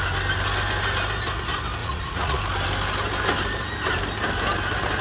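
Fiat crawler tractor's diesel engine running steadily as it passes close by, with clinking and rattling from its steel tracks and the trailing plough. A second tractor's engine runs behind it.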